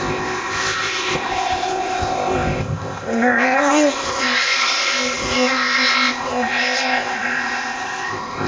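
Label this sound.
snowmobile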